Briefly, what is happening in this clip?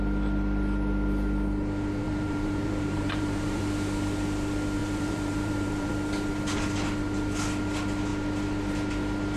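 A steady mechanical hum.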